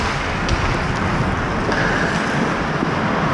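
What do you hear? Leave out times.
Hockey skate blades gliding and scraping on rink ice, heard close from a body-worn camera, as a steady rushing noise with low rumble.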